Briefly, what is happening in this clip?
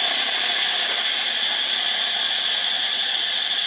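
Steady insect chorus, a shrill unbroken drone without pauses.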